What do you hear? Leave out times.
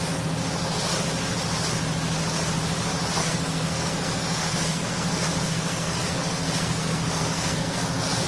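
Passenger boat's engine running steadily under way, a constant low hum under the rush of water from the wake and wind on the open deck.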